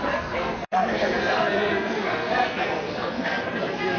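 Indistinct chatter of several people's voices, as of spectators in the stands at a ballpark. The sound cuts out completely for a split second a little under a second in.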